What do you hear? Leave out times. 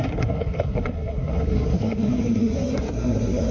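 Twin 90 mm electric ducted fans of a Freewing A-10 RC jet spooling up on the takeoff roll.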